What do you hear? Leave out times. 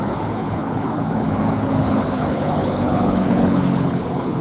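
A string of outdoor sounds joined by cuts. First a steady low hum.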